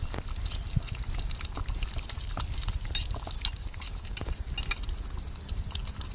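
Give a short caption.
Tomato gravy simmering in a clay pot over a wood fire while fried paneer cubes are tipped and pushed into it from a steel plate, with scattered clicks and pops over a steady low rumble.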